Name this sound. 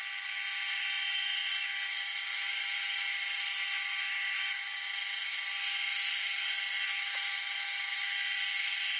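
drill press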